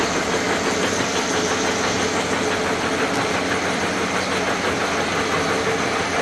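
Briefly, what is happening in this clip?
Vertical knee-type milling machine face-milling a heavy metal part: the spindle and gear drive run with a steady hum over the noise of the face mill cutting the metal.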